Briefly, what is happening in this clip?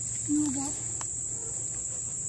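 A steady, high-pitched drone of insects, broken by a few sharp clicks.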